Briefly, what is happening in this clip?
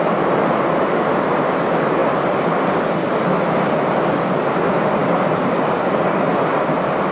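A Bucharest Metro Line M1 train running through a tunnel, heard from inside the passenger car.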